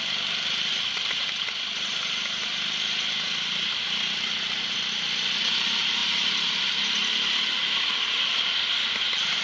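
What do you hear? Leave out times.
Go-kart engine running continuously, heard from on board while lapping the track.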